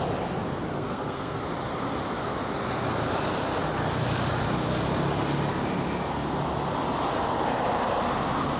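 Steady outdoor traffic and road noise, with wind on the microphone.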